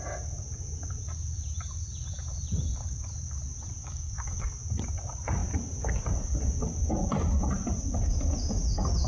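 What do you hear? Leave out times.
Insects trill in a steady, even, high-pitched buzz.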